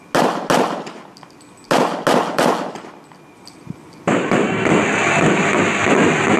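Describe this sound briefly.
About ten sharp, separate bangs in small groups, heard from a distance, with echoing tails.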